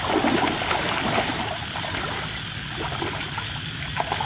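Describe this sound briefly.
Shallow, muddy paddy water splashing and sloshing in irregular bursts as two people scoop and throw it by hand.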